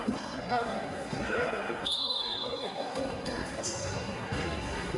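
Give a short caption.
A basketball bouncing on a hardwood gym floor amid spectator chatter, echoing in a large hall, with short high squeaks scattered through.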